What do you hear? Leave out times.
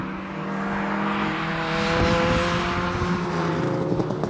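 Race car engines revving hard and dropping back through gear changes as cars lap the circuit, several heard at once.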